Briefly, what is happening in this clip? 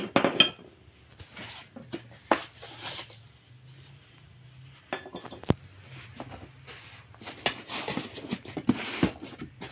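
China cups, saucers and teapot clinking and knocking as they are lifted out of a foam-lined box and set down on a table, with rustling of the packaging between the clinks.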